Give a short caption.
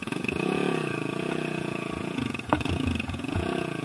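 Small motorcycle engine running under way over a dirt track.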